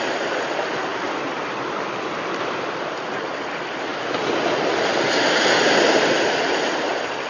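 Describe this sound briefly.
Ocean surf breaking on a beach.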